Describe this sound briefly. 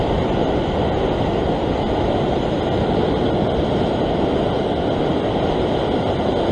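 Steady rush of heavy sea surf breaking against a rocky shore, with no single wave crash standing out. The swell is running strong.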